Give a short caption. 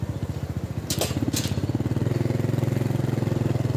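Motorcycle engine running as the bike is ridden along.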